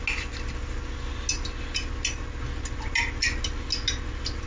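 About ten light clicks and ticks, mostly in the second half, from handling an olive oil bottle while oil is drizzled over raw lamb chops. A steady low hum runs underneath.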